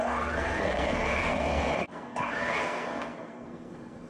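Handheld electric mixer beating sugar and partly melted butter in a bowl, creaming them together. It runs loudly for about two seconds with a faint rising whine, cuts off suddenly, then runs again more quietly and fades away.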